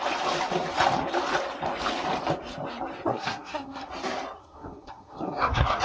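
Dense rubbing and scraping in two spells: the first about four seconds long, then a short pause, then a second spell of about two seconds with a dull thump near its start.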